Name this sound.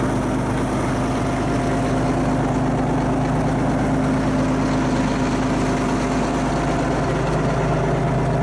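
diesel engine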